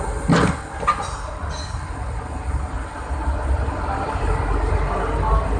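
A sharp knock about half a second in, then a lighter click about half a second later, over a steady low rumble.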